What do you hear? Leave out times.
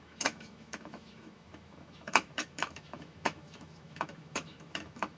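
Irregular small clicks and ticks of pliers and stiff wire against a plastic ceiling lamp receptacle, as the wire ends are bent over so they cannot stick out and short against the switch.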